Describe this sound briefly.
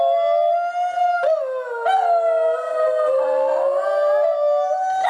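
Three miniature schnauzers howling together, a parent and its offspring: long drawn-out howls at different pitches, overlapping almost continuously.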